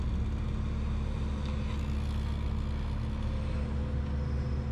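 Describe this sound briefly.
Crane's diesel engine running steadily, heard from inside the operator's cab.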